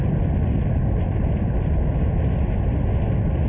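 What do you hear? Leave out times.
Steady low rumble of a car being driven at an even pace: engine and road noise with no change in level.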